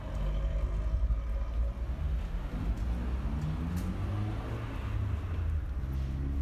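A vehicle engine running, a low rumble whose pitch rises through the middle and then holds steady near the end.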